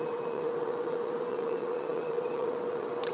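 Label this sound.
ambient noise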